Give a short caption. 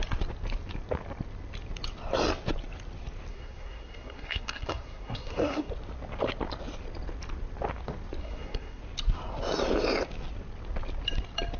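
Close-miked eating of glass noodles in spicy sour broth: chewing with wet mouth clicks and smacks, broken by several long, loud slurps of noodles.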